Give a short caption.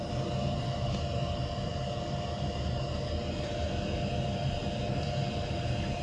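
A steady machine hum with a low rumble and a constant mid-pitched tone.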